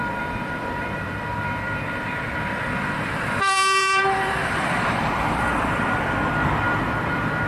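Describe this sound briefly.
KiwiRail track evaluation car EM80 approaching a level crossing.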